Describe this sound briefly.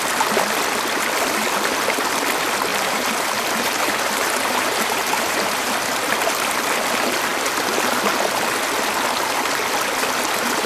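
Steady flowing water, an even rushing sound that does not change.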